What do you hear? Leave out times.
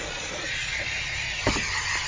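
Bissell SteamShot handheld steam cleaner hissing steadily as it jets steam onto a car door panel.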